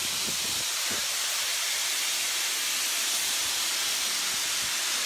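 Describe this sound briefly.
Natural gas escaping under pressure from a split underground supply pipe.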